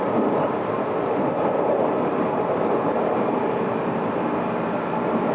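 Steady hum and rush inside the car of a JR East 205-series electric train (motor car MoHa 205-612), holding an even level with a few constant tones and no rising or falling pitch.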